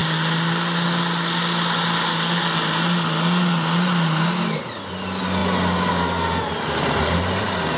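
Diesel engine of an International super farm pulling tractor at full throttle under load, dragging the weight-transfer sled, with a high whine over the engine note. About halfway through, the engine note breaks and drops lower with a brief dip in loudness, and the whine slowly falls in pitch.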